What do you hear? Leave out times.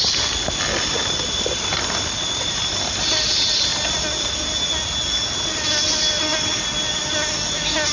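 Tropical forest insect chorus: a steady, high-pitched drone.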